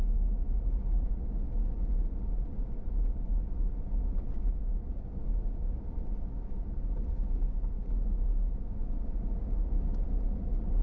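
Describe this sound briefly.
Car driving on a road, heard from inside the cabin: a steady low rumble of engine and tyres.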